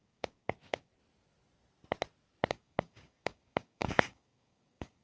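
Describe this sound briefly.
A dozen or more short, irregular rustles and soft knocks as a small dog humps a plush teddy bear in a fabric dog bed.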